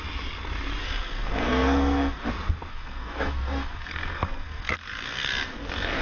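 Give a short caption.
ATV engine revving under hard riding, its pitch rising and falling again and again as the throttle is opened and closed, over a heavy wind rumble on the mounted camera. A few sharp knocks from the machine hitting bumps break through.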